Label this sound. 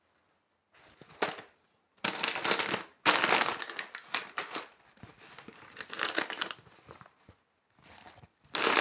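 plastic packaging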